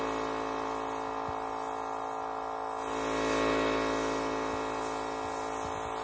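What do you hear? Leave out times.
Portable electric air compressor running steadily, a constant motor hum, under the hiss of an air spray gun laying paint.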